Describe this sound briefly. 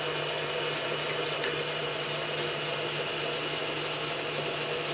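Milling machine running steadily while a twist drill bores a tap-size hole for a 5/16 coarse thread into the metal die-stock blank.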